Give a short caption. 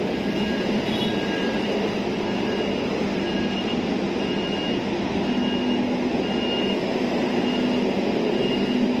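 Steady, loud heavy-engine and road-traffic noise with a low hum.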